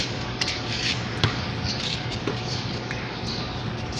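A basketball bouncing a few times on a concrete floor, the knocks spaced unevenly and the first the loudest.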